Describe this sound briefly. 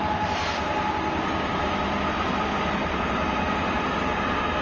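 EWS Class 66 diesel-electric freight locomotive passing with a long train of covered wagons, its engine running and the wagons rolling over the rails in a steady noise with a few held tones.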